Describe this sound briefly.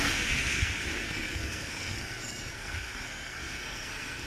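Suzuki DR-Z400E single-cylinder four-stroke dirt bike engine on the move, repeatedly accelerating with rising-pitch revs.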